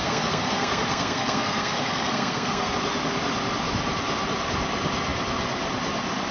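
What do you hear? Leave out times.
BK 117 rescue helicopter's twin turbine engines and main rotor running on the pad and winding down toward shutdown after landing. A high whine falls in pitch.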